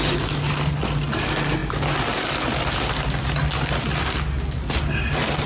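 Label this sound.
plastic bag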